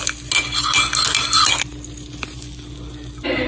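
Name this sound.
spoon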